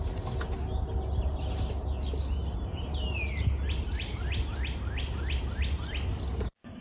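Wild songbirds singing: scattered high chirps, then a long downward-gliding note followed by a run of about seven quick repeated down-slurred notes, about three a second, over a low steady rumble. The birdsong cuts off suddenly near the end, leaving only a faint steady hum.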